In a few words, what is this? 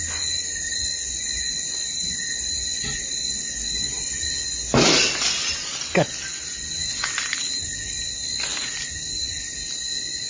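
breaking glass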